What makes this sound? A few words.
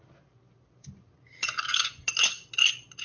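spoon on glass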